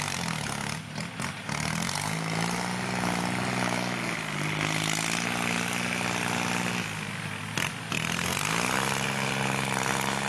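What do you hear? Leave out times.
Kubota L3608 tractor's diesel engine running hard through a loud aftermarket exhaust. Its pitch sags under load and climbs back several times as it pushes soil, with a few very short breaks.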